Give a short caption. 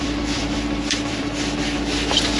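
Boat's outboard motor running steadily at trolling speed, a constant hum.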